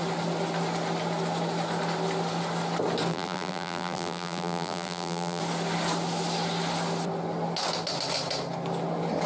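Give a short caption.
Chow mein noodles and vegetables sizzling in a hot wok with a steady hiss.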